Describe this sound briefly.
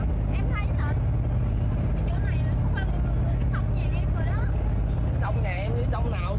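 Steady low engine drone of a passenger boat, heard inside its cabin, with voices over it.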